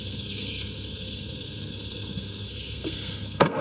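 Steady outdoor woodland ambience: a high, even hiss of summer insects over a low hum. A sudden louder noise breaks in just before the end.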